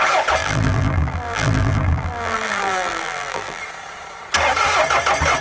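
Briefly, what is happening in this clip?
Toyota 4S-FE four-cylinder petrol engine cranked on the starter without starting. It turns over.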